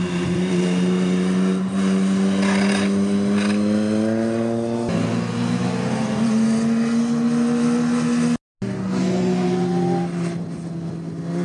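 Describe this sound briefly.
Sport motorcycle engines revving hard as the bikes accelerate out of corners, the pitch climbing through each gear and dropping at every upshift, in a string of pass-bys.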